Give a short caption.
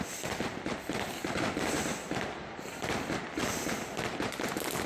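Firecrackers set off on the ground, bursting in rapid, unbroken succession as a dense crackle of bangs.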